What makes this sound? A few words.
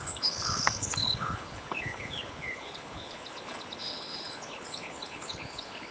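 songbird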